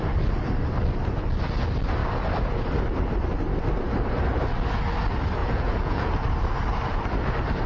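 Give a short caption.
Loud, steady wind buffeting on the microphone from travelling at speed, with vehicle and road noise underneath.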